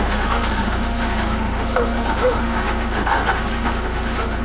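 Small Sakai tandem road roller's diesel engine running steadily with an even low hum as the roller drives slowly along a gravel track.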